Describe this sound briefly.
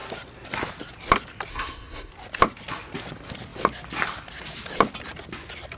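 Cleaver chopping carrot on a wooden chopping block.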